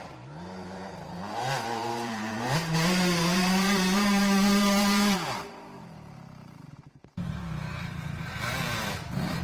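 Two-stroke engine of a Yamaha YZ125 dirt bike revving hard up a steep dirt slope, rising in pitch and held near full throttle, then cut off sharply about five and a half seconds in. About a second and a half later a second dirt bike's engine comes in, lower and uneven.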